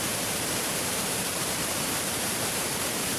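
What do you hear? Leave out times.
Waterfall pouring down a rock face and cascading over boulders into a pool: a steady, even rush of falling water.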